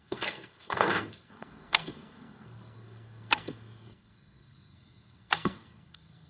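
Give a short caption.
Bamboo-and-sinew composite bow shot again and again.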